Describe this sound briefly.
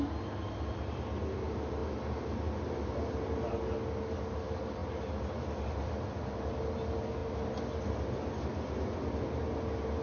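Rubber-tyred VAL automatic metro train running at speed through a tunnel, heard from inside at the front of the car.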